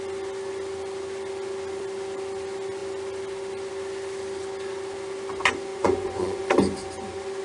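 CNC lathe running with a steady hum. Three sharp knocks come a little past the middle.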